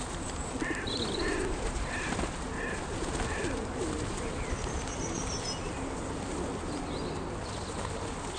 Sounds like an afternoon at the park. An extended edit of pigeons cooing by Zabuhailo (originally 30 secs) mixed with a lowered volume birdsong by Squash555 to create outdoor park ambiance of quiet birdsong, outdoor tone, and pigeon noises. Created for use in Made Up Talk Show, a comedy podcast.
bird, birds, birdsong, field-recording, morning, nature, park, pigeons, spring